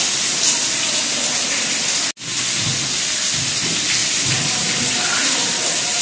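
Heavy rainwater pouring and splashing, a steady dense hiss. It cuts out for an instant about two seconds in, then carries on with a few low thumps.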